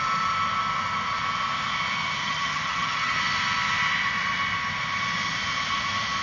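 B-52H bomber's eight TF33 turbofan engines running at taxi power, a steady high whine over a rushing noise.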